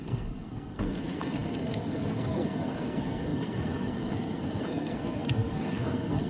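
A pot boiling and rumbling on a propane camp stove burner, getting louder about a second in, with a few light metal clinks.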